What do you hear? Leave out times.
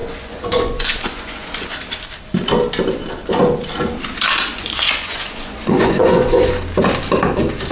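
Split firewood sticks clattering and knocking as they are handled and laid into the firebox of a cast-iron wood stove: a series of irregular wooden knocks, some with a short ring.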